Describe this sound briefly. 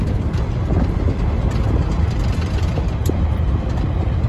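1979 Chevy Big 10 pickup driving at highway speed, heard from inside the cab: a steady low engine and road rumble with occasional small ticks.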